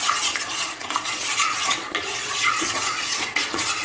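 A metal spoon stirring watermelon juice and milk in a stainless steel pan, scraping and clicking steadily against the pan to dissolve the added sugar.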